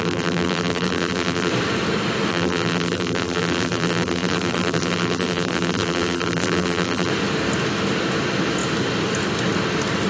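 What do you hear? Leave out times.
Steady ventilation noise.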